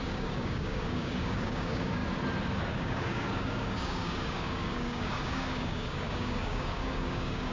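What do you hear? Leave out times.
Volvo 235EL excavator's diesel engine running steadily as the machine swings and works its bucket.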